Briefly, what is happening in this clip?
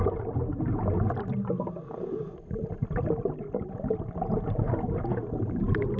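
Scuba diver breathing through a regulator underwater: long surges of exhaled bubbles gurgling, broken by short quieter pauses between breaths.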